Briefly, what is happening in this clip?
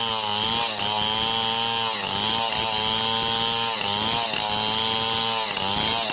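Stihl MS 070 two-stroke chainsaw at full throttle, ripping lengthwise along a squared gmelina timber.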